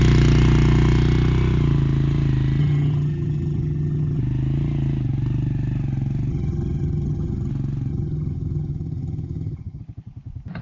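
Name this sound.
motorcycle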